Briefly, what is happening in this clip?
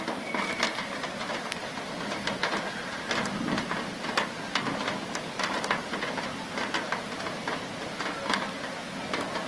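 Hailstorm: a steady hiss of falling hail and rain, studded with many sharp ticks of hailstones striking leaves and the ground.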